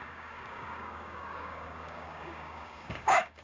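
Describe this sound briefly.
English bulldog × Staffordshire bull terrier puppy barking.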